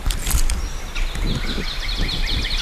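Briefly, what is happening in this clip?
Creek-side ambience.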